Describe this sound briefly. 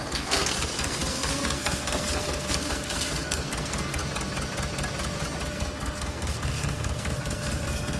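Engine of an Epoke salt and sand spreader running steadily at idle.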